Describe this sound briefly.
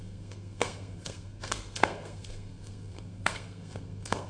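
Tarot cards being handled and shuffled in the hands: a dozen or so sharp, irregularly spaced clicks and snaps of the card stock, over a steady low electrical hum.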